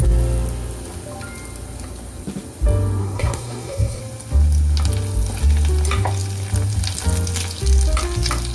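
Battered fish fillet pieces deep-frying in hot oil in a pot, the oil sizzling and crackling while chopsticks stir and turn the pieces. The sizzling grows louder about halfway through as more pieces go into the oil.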